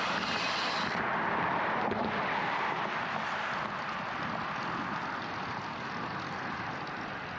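Steady rushing wind and road noise picked up by a bike-mounted camera while riding on a road, with car traffic mixed in.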